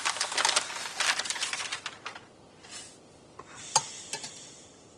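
Paper rustling and crinkling as a letter is handled. About four seconds in comes a clink of a metal cup and a brief pour of liquid from a ewer.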